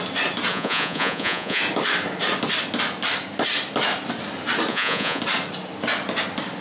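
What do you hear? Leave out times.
Steel palette knife scraping and dabbing paint on a stretched canvas.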